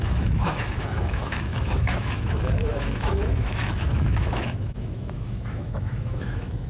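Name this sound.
footsteps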